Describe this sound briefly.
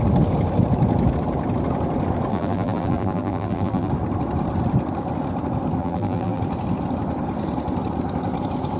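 Small two-wheel hand tractor's single-cylinder diesel engine running steadily under load while its steel cage wheels drag a leveling board through the muddy rice paddy.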